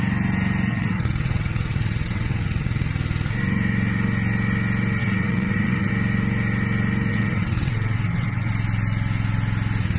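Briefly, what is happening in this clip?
A small gasoline engine drives a hydraulic pump at a steady run.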